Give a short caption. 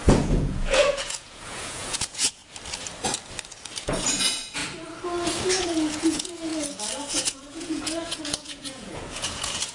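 Plastic craft packaging and a coil of clear plastic lacing being handled.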